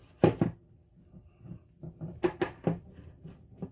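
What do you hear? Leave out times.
Irregular sharp metallic clicks and knocks as a grease gun's coupler is loosened and worked off a grease fitting on a suspension link, with the gun and hose handled against the workbench.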